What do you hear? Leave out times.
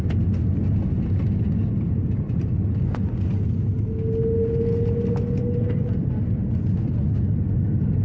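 Jet airliner cabin noise on landing: a steady low rumble of engines and airflow.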